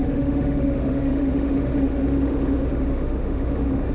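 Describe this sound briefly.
Peterbilt 389 semi truck at highway cruising speed: a steady diesel engine drone with one constant hum, under a loud, even rumble of road and wind.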